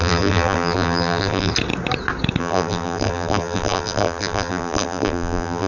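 Mouth sounds close to a clip-on microphone: scattered, irregular wet clicks and lip smacks from someone eating chalk with a paste coating, with a faint chirping behind.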